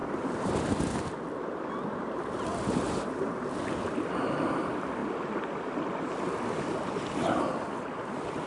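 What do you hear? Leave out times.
Shallow river running over rocks: a steady rush of flowing water that swells briefly a few times.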